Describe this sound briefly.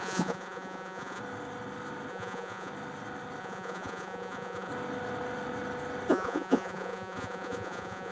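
Electric motor and hydraulic pump of a brick-making machine's power pack running with a steady hum. Irregular knocks and clatter from the press and the bricks being handled sound over it, a few of them sharp and loud.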